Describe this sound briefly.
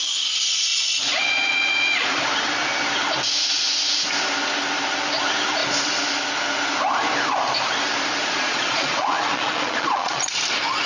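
Multicam MG Series CNC router running.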